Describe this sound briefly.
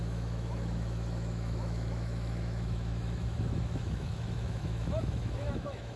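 Steady low hum of bees foraging in the blossoms of a flowering tree.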